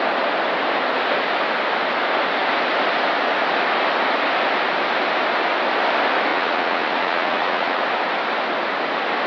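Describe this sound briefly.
Ocean surf washing steadily on the shore: a continuous hiss of breaking water with only slight, slow rises and falls and no distinct crashes.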